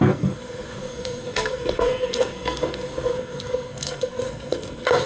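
A cooking utensil stirring and scraping beef and taro stems in a pot, with about five sharp clacks against the pot's side.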